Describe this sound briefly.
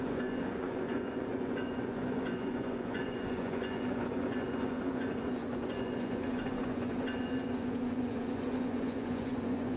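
A steady diesel engine drone.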